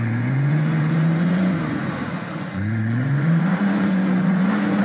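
Off-road 4x4's engine revving hard in two surges. The pitch climbs at the start, falls back briefly a little under two and a half seconds in, climbs again and holds high, then drops near the end.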